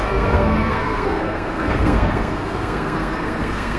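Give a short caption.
Machine-shop noise from CNC lathes running in a robot-fed machining cell.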